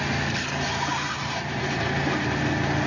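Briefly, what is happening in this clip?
Steady drone of the engine-driven pressure washer and vacuum equipment.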